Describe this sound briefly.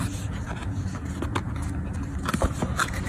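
Cardboard packaging handled by hand: fingers tapping, rubbing and scraping on a mouse's retail box, with scattered clicks.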